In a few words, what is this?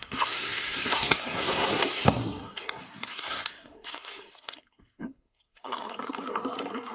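water pouring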